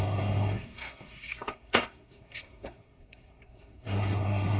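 Steam car-wash machine running with a low, steady electric buzz that cuts off about a second in. A few sharp clicks and knocks follow, the loudest about two seconds in, and then the buzz starts again near the end.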